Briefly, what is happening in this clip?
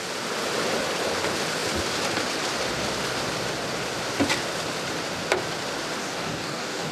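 Steady rush of waterfalls pouring down the sea cliffs and surf breaking against the rocks.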